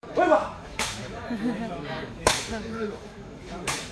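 A sepak takraw ball being kicked during a rally: three sharp cracks, about a second and a half apart, the middle one the loudest. A voice calls out briefly about half a second in.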